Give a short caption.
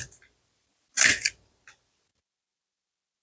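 Chef's knife cutting into and prying the thick, bark-like skin off a yuca (cassava) root: a series of short cutting and peeling sounds at irregular intervals.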